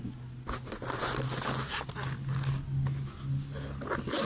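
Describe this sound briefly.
Cardboard sleeve and clear plastic case of a colored pencil set being handled: irregular bursts of rustling and scraping with several sharp plastic clicks.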